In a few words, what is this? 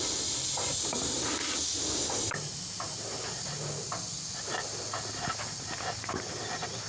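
chisel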